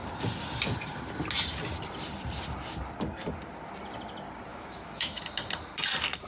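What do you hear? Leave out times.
Handling noise from a home-made antenna mast being assembled by hand: irregular clicks, knocks and rubbing of metal and plastic pole sections and a clamp.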